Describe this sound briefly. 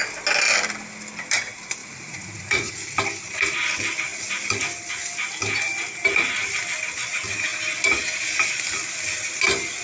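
Onion and garlic sizzling in hot oil in a stainless steel pan.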